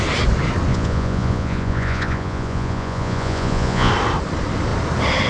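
Ocean surf washing against the foot of a sea cliff, with wind on the microphone and a few short hisses on top.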